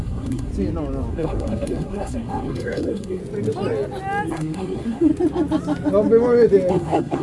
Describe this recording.
The first half of the cable car journey, from Sant Sebastia tower to Jaume I tower. You can hear the voices of other passengers, cameras, and the creaking of the cabin. Unfortunately I ran out of memory on my recorder so wasn't able to record the rest of the journey. Recorded with Zoom H4n